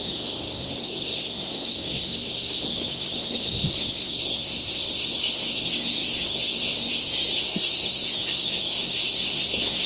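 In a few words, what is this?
cicada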